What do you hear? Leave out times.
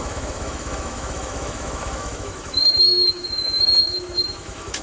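Motorcycle engine running steadily at low speed, with a low rumble and tyre and wind noise as it is ridden over a rough dirt road.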